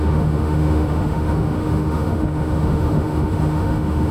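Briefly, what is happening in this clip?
SJX 2470 jet boat's engine running steadily at cruising speed, with wind buffeting the microphone and the rush of water from the wake.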